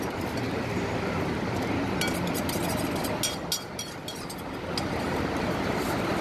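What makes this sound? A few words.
spoon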